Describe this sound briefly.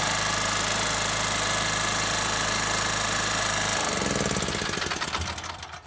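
A 2.8 kW portable generator's engine running steadily.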